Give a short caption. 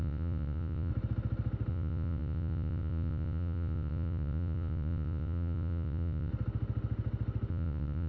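Motorcycle engine running steadily at an even pitch and level, with no rise or fall in revs.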